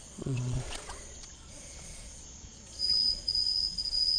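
Night insects: a steady high-pitched hum throughout, then a loud, steady, high cricket trill that starts about three seconds in. There is a brief low voice sound near the start.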